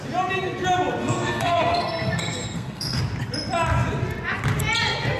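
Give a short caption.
Basketball being dribbled on a hardwood gym floor, with short high sneaker squeaks and the shouting and chatter of players and spectators, echoing in the large hall.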